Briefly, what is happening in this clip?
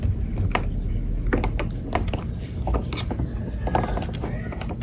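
Small irregular clicks and taps of a metal shock tower and a hex driver being handled and fitted onto an RC buggy's front bulkhead, over a low steady hum.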